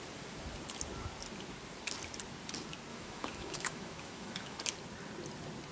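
Irregular sharp clicks and taps, about a dozen, of a Shetland sheepdog's claws on a shallow plastic tray as it paws about in it, over a steady faint hiss.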